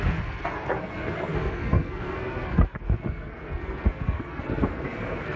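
Hurricane-force wind with driving rain: a loud, continuous roar, with heavy gusts buffeting the microphone. The level dips briefly about two and a half seconds in.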